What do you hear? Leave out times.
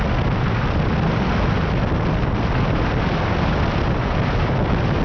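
A motorcycle riding at road speed, its engine and tyre noise heard under heavy wind on the microphone.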